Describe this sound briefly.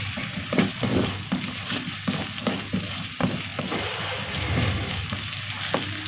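Minced garlic and chopped onion sizzling in hot oil, being sautéed so the garlic releases its aroma. The sizzle is a steady hiss.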